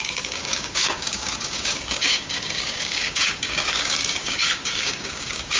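Scissors snipping through thin cardboard, faint short cuts about once a second.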